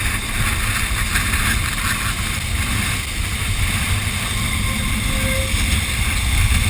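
Waves washing over shoreline rocks, with wind buffeting the microphone in a steady low rumble. It cuts off abruptly near the end.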